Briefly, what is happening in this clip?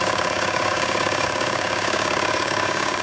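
Wilesco D222 electrically heated twin-cylinder model stationary steam engine running steadily.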